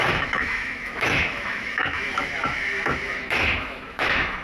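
A hand hammer tapping a new ball bearing down into the metal end cover of an electric churner motor to seat it fully in its housing. About eight sharp metallic knocks at uneven intervals, each with a short ring.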